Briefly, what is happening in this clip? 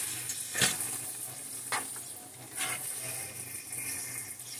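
Spaghetti being stirred and tossed in a thick cream sauce in a wide pan: wet squelching with scattered clicks of the utensil against the pan, over a steady low hum.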